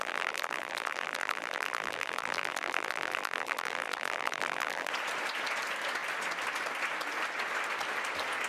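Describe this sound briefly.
Theatre audience applauding steadily.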